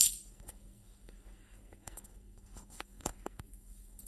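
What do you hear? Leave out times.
Eating sounds at a table: scattered light clicks and taps.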